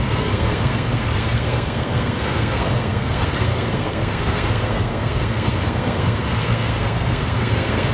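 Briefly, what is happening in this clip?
Container freight train passing close by: the steady, loud noise of loaded container flat wagons rolling over the rails.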